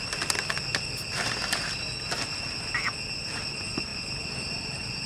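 Steady insect drone, several even high tones at once, with scattered light crackles of dry leaf litter being stirred as the macaques move.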